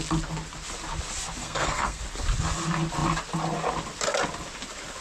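Low, drawn-out animal calls, twice, over a steady hiss of rain, with a couple of sharp knocks.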